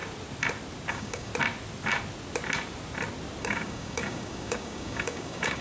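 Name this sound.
lathe gears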